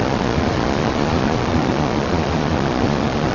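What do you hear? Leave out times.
Steady rushing noise of big ocean surf breaking, even and unbroken throughout.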